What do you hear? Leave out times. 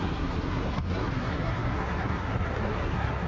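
Rental go-kart running at racing speed, heard onboard: a steady low rumble with a motor whine that slowly rises and falls in pitch.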